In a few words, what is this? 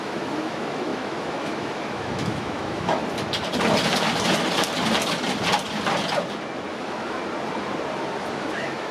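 monkey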